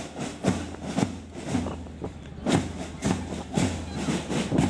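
Boots of a marching marine column striking paving stones in unison, about two steps a second in an even rhythm.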